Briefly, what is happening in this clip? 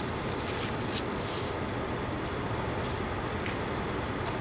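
Steady outdoor background noise, like a distant traffic hum, with a few faint clicks and taps as a handmade booklet is handled and closed.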